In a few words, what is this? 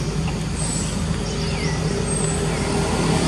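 vehicle engine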